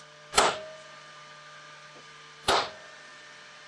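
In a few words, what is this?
center punch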